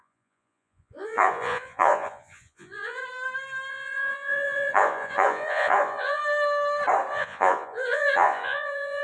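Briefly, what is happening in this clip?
A Rottweiler howling: a few short yelping cries.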